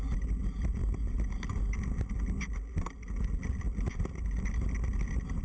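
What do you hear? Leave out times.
Wind buffeting the microphone of a mountain bike's action camera at speed, with rattling from the bike over the rough dirt trail.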